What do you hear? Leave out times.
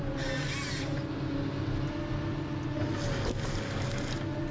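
Ponsse Scorpion King forest harvester's diesel engine running steadily as the machine works.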